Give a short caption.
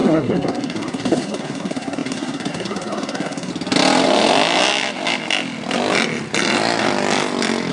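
ATV engines idling and revving across the bog pit, the pitch rising and falling.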